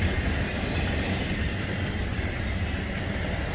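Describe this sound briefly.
Freight train passing.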